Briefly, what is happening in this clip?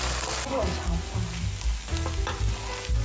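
Wooden spatula stirring and scraping fried rice on a hot grill pan, with irregular clacks against the pan over a sizzle.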